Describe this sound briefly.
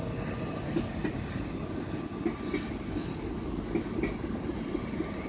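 A train passing on a nearby railway line: a steady low rumble with short repeated clicks.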